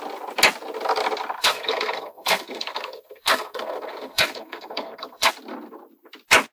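Small magnetic balls clicking and rattling as a chain of them is peeled up off a sheet of balls: a sharp snap about once a second, with quick clattering between the snaps.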